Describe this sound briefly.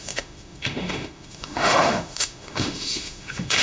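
Clear plastic sleeves and card packaging of nail stamping plates and sticker sheets being handled, with short rustles and crinkles and small taps as the packs are set down on a table.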